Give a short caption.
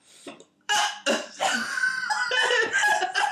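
A man with hiccups laughing in fits.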